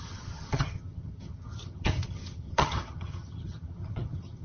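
Paper and cardboard packaging handled as a silicone watch band is pulled out of its box: a faint rustle, then a few soft clicks and knocks, the loudest a low thump a little past the middle.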